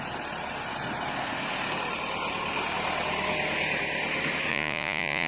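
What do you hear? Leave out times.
Massey Ferguson 385 tractor's diesel engine running steadily at close range as the tractor drives past on chained tyres.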